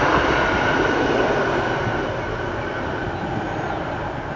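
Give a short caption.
Airbus A319-132's two IAE V2500 jet engines at takeoff power as the airliner rolls past on its takeoff run and climbs away.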